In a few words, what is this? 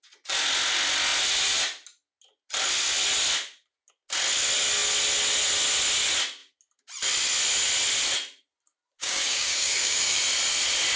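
impact driver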